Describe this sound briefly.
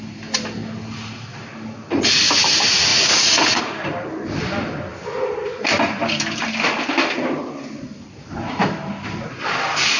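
Injection moulding machine cycling a flip-top cap mould with pneumatic cap-closing cylinders.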